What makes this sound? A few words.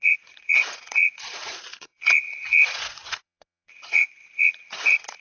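frog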